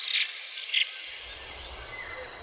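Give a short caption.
A steady high-pitched insect drone.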